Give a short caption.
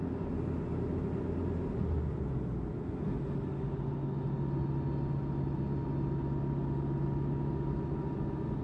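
Cabin noise of a car driving on a motorway: a steady low rumble of tyres and engine, with a low engine hum that shifts in pitch now and then.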